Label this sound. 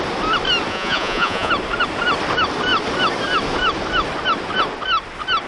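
sea waves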